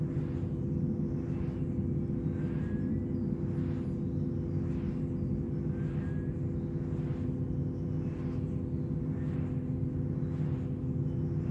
Wind generators are a green face of energy production in this area otherwise dominated by huge opencast brown coal mines and associated power stations. All are owned by the company RWE AG, one of the big five European energy companies. Each wind generator has different sound. Here the transformer close to the foot of the generator hums with the wind sounds.